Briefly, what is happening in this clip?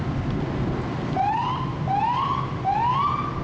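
Engines running steadily.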